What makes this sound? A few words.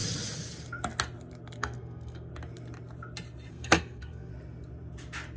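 frying pan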